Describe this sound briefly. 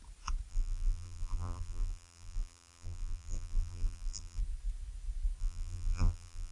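Computer keyboard typing: irregular key clicks, each with a dull low thud.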